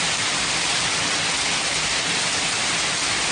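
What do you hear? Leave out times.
Heavy rain falling steadily, a dense even hiss of countless drops with the odd sharper drop hit standing out.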